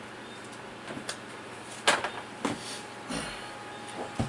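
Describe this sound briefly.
Intermittent clicks, taps and light knocks of plastic laptop parts being handled and fitted together.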